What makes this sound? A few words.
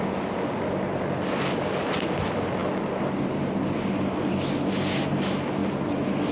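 ambient noise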